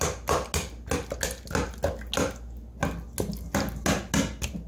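A small knife repeatedly stabbing raw chicken thighs in a stainless steel bowl: sharp, quick taps about four a second, with a brief pause about halfway through.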